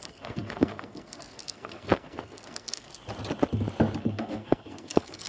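Steel screwdriver tip worked into the seam between the nailed-on trim and the wooden top of an old chest to pry the trim loose: a string of irregular small clicks, knocks and scrapes of metal on wood, the sharpest about one and a half seconds in.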